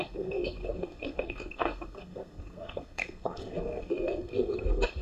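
Wet, squishy chewing of raw salmon sushi, with many small irregular mouth clicks.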